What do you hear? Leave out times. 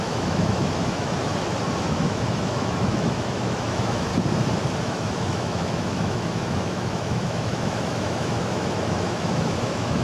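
Sea surf washing over and around shoreline rocks: a steady rushing of breaking water.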